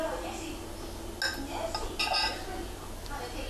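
Metal fork clinking against a ceramic plate twice, a sharp tap about one and a half seconds in and a ringing clink a moment later.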